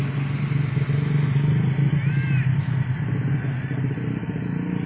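A vehicle engine running steadily, with a short high arching chirp about one and a half seconds in.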